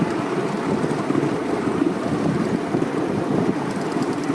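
Miniature live-steam locomotive running along the track: a steady, rough rumble of the engine, wheels and steam. A fast, light ticking joins about three and a half seconds in.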